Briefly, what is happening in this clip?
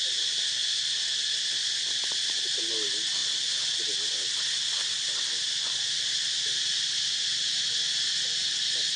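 Steady high-pitched droning of insects, an even buzz with no breaks. Faint, short wavering calls come and go beneath it a few times.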